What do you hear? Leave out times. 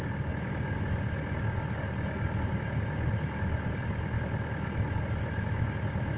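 A vehicle's engine idling steadily, heard from inside its cab.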